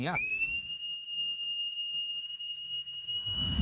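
A single long whistle: it slides up briefly at the start, then holds one steady high note for about three and a half seconds.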